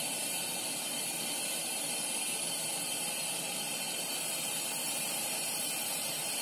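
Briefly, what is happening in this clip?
Steam locomotive standing with steam escaping, a loud, steady hiss.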